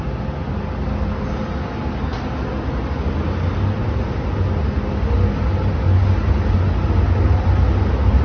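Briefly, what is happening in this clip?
MTR M-train metro car running on the track, a steady rumble and wheel-and-rail noise heard from inside the carriage.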